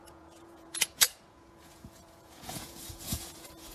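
Handling noise: two sharp clicks about a quarter second apart, then soft rustling over a second or so near the end. A faint steady hum runs underneath.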